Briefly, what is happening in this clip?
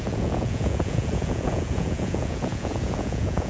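Wind buffeting the microphone in a steady rumble with crackles, over the wash of surf breaking on a beach.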